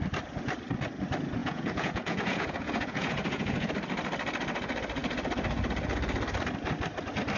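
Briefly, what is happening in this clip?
Summer bobsled running fast down a stainless steel trough track.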